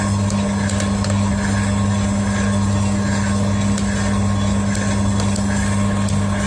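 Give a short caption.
Electric drum sample coffee roaster running with a steady motor-and-fan hum, the beans tumbling in the rotating drum with a rhythmic swish, and a few scattered sharp clicks. The beans are in their development time after first crack.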